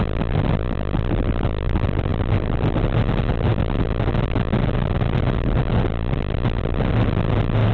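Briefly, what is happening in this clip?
Open-wheel Malibu Grand Prix race car's engine heard from a camera on the car.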